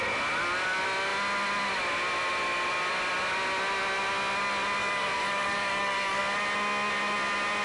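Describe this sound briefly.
K&B .91 two-stroke glow engine driving a Byrojet ducted fan, running at high speed with a high-pitched engine whine.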